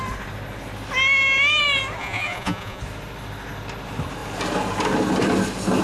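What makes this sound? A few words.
cat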